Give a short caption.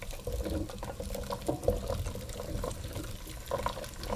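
Chopped onion sizzling as it sautés in hot oil in a pot, with a spoon scraping and knocking against the pot as it is stirred.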